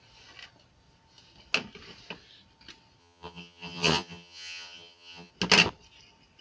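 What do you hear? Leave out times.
Handling noise from a motorcycle speedometer's circuit board and plastic housing being moved about on a workbench: about five sharp plastic clicks and knocks, with soft rustling between.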